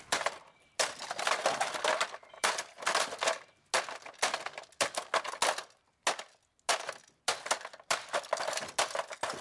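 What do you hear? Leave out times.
A hammer repeatedly striking a Martec Rota Breeze box fan, cracking its plastic case and grille, with stretches of clattering between blows.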